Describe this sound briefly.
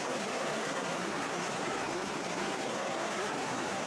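Crystal Creek roaring as it cascades over boulders.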